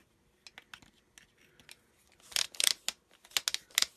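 Plastic clicks and scrapes of a Hyper Tough 4V cordless screwdriver's setting collar being wrenched with pliers because it is stuck on the drill position; faint at first, with louder bunches of clicks about two and a half and three and a half seconds in.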